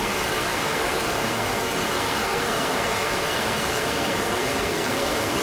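Heavily distorted siren sound: a loud, even hiss of static with faint steady tones held beneath it.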